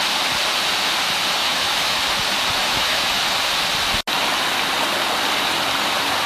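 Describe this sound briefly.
Steady rush of water from a rocky mountain stream and its small waterfalls.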